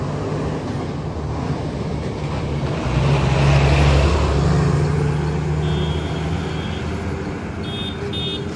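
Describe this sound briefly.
Road traffic passing on an open road.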